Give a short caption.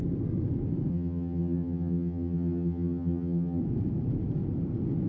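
Steady low rumble of cabin noise inside a Boeing 777-200 in flight: engine and airflow noise heard from a window seat over the wing, with a faint steady hum above it.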